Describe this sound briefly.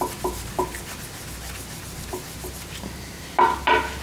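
Cloth pad rubbed back and forth by gloved hands against a wooden block, a faint scratchy rubbing with scattered light clicks.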